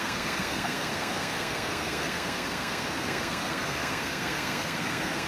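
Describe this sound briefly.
Steady rushing of a river and its waterfall, an even roar of water with no breaks.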